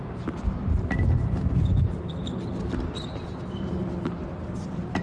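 Tennis balls struck by rackets and bouncing on a hard court during a rally: sharp hits about a second in and again near the end, with lighter taps between.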